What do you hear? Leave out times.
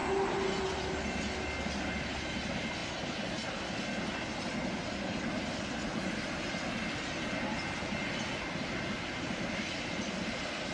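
A freight train of Pacific National G and 81 class diesel-electric locomotives passing at speed.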